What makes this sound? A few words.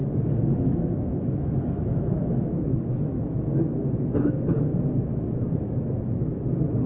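crowd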